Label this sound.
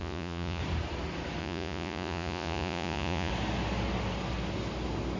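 vehicle engine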